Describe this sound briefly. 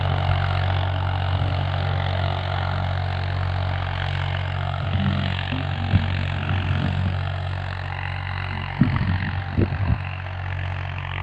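Ford 4000 tractor's three-cylinder engine running steadily under load while it pulls a tillage implement, gradually fading as the tractor draws away.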